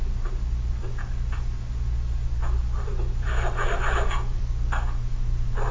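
Scattered light clicks and rubbing from hands working at a tankless electric water heater's open housing, with a denser rustling patch about halfway through, over a steady low electrical hum.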